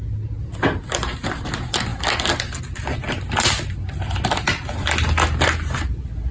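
Board-game packaging being crinkled and handled: an irregular run of crackles lasting about five seconds, with one sharp crack near the middle.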